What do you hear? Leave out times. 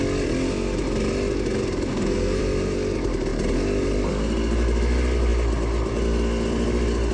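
Dirt bike engine running on a rough trail, its pitch rising and falling as the throttle is worked.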